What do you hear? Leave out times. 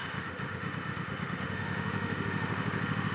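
Honda Shadow V-twin motorcycle engine cold-started on its electric starter.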